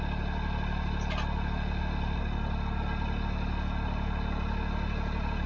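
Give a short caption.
Kubota L3901 tractor's three-cylinder diesel engine idling steadily.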